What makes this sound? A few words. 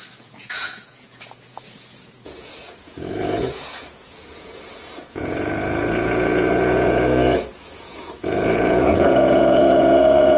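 dog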